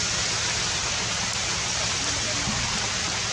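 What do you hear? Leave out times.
Steady rain falling, a continuous even hiss, with a couple of faint ticks.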